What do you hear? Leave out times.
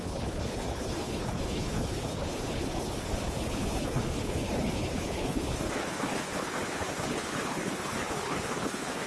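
Rushing mountain river, muddy white water pouring over rock ledges in a steady, loud rush.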